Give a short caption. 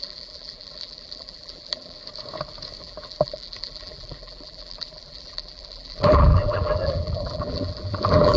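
Underwater sound: a steady hiss with faint crackling.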